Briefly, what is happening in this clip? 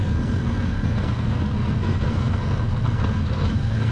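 Motorcycle engine running steadily at cruising speed, heard from the bike's own mounted camera with road and wind noise.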